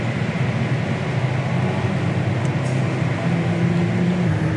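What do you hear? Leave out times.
Steady low rumble of city road traffic.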